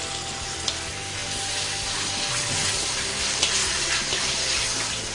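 Marinated chicken pieces sizzling in hot oil in a heavy black kadai as a wooden spatula stirs them, with a few scrapes and knocks against the pan.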